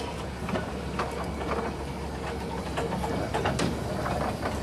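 Small narrow-gauge saddle-tank steam locomotive close by, giving irregular light metallic clanks and knocks over a low steady hum, with one sharper knock about three-quarters of the way through.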